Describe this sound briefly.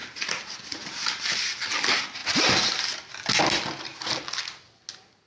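Cardboard box and packaging of a tripod mobile stand being handled and opened: irregular rubbing, scraping and rustling.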